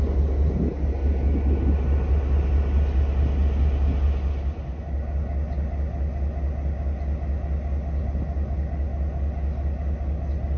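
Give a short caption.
EMD diesel-electric locomotive engine idling with a steady, loud, low drone while the freight train stands in the station.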